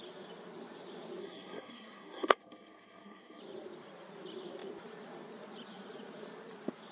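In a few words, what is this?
cricket bat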